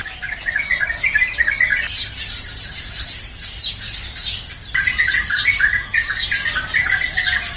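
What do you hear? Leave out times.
Oriental white-eyes and sparrows calling together.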